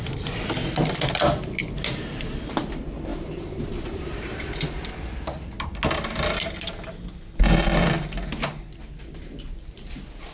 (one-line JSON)
{"title": "London Borough of Lambeth, Greater London, UK - Get a beer", "date": "2012-12-14 21:26:00", "description": "I went to get a beer from the off licence in front of my flat. Decided to record it. H4n Recorder.", "latitude": "51.45", "longitude": "-0.12", "altitude": "45", "timezone": "Europe/London"}